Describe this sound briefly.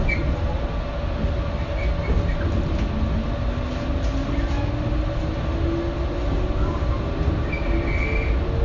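JR Shikoku 121 series electric train running, heard from inside the car: a steady low rumble of wheels on rails with a constant hum.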